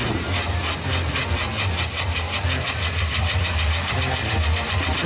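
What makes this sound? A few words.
firework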